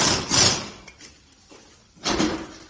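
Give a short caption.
Steel bolts and metal parts clattering while the outer chamber is bolted onto a metal air-operated diaphragm pump.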